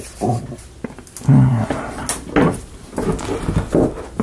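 Thin laser-cut plywood model parts being handled, popped out and fitted together: a series of light wooden clicks and knocks, the sharpest one near the end.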